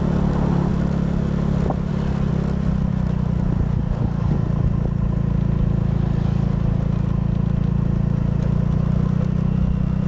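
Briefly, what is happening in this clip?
Honda scooter's single-cylinder engine running steadily at cruising speed, heard from the rider's seat.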